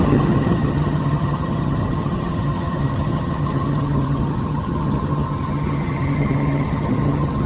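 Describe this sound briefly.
Space sonification of Neptune: the planet's radio emissions, recorded by a spacecraft and converted into sound.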